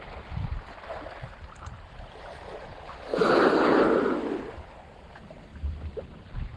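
Small waves lapping in shallow sea water, with one louder wash of water splashing about three and a half seconds in, lasting about a second.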